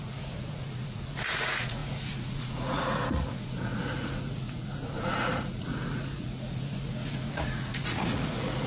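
Handling noise of someone moving through an empty house past a wooden door: a brief rustle about one and a half seconds in, then scattered light clicks and knocks, the sharpest clustered near the end, over a steady low hum.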